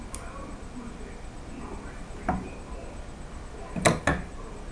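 Small objects being handled: a few faint clicks, then two sharp knocks in quick succession about a second before the end, over a steady background hiss.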